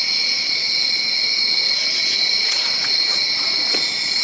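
A steady chorus of crickets, a continuous high trill held at a few fixed pitches, with a few faint ticks about three seconds in.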